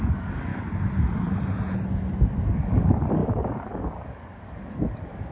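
Low rumble of distant diesel freight locomotives approaching, with a steady low hum for a second or so near the start. Wind buffets the microphone in gusts.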